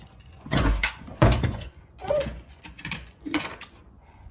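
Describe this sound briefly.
Steel kitchen tongs clattering against a small stainless steel saucepan and knocking on a glass cooktop, in irregular bursts of clanks and knocks with quiet gaps between.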